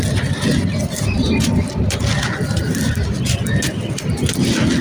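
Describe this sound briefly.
Hands crushing and crumbling dry clay lumps and dusty dirt, a gritty crunching with many small cracks and trickles.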